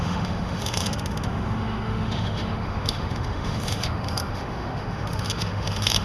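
Radio-controlled scale rock crawler creeping over boulders: its electric motor and geared drivetrain hum low and steady, with scattered clicks and crunches of the tyres and chassis on stone and grit.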